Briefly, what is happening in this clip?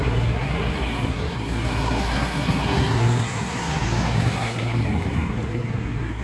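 Road traffic noise with a steady low engine hum.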